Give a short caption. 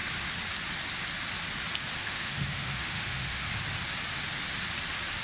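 Heavy rain falling steadily, a dense even hiss of drops with a few single louder drop hits now and then.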